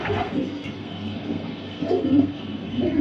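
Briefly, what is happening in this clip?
Racing pigeons in a loft cooing, several birds calling in overlapping bouts.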